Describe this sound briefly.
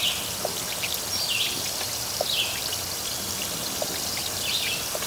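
Muriatic acid fizzing as it dissolves calcite in a submerged rock: a steady effervescent hiss of carbon dioxide bubbles, with faint ticks of bursting bubbles. Short high chirps recur through it.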